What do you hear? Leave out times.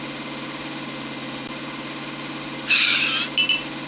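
Truck engine idling steadily.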